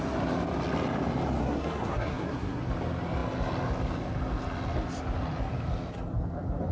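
Light helicopter flying past, its rotor and engine making a steady drone. The higher hiss drops away about six seconds in as it moves off.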